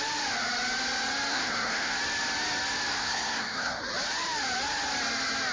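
GEPRC CineLog35 cinewhoop FPV drone's brushless motors and ducted propellers whining at high throttle, the pitch wandering up and down as it manoeuvres. About three and a half seconds in, the pitch drops sharply and climbs straight back.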